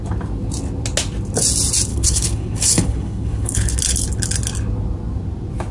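Peppercorns and chopped garlic dropped by hand onto onion and ginger slices in a nonstick pot: scattered light clicks and rattles, with short rustling patches about two seconds in and again around four seconds.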